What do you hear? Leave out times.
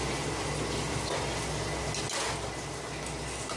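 Steel spoon clinking against a steel bowl and a metal kadai while ghee is spooned into the pan: about eight separate clinks, irregularly spaced, over a faint steady hum.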